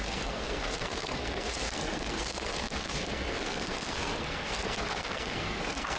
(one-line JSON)
{"title": "river Drava, Loka - dry grass, river flow, stones", "date": "2014-09-28 12:55:00", "latitude": "46.48", "longitude": "15.75", "altitude": "233", "timezone": "Europe/Ljubljana"}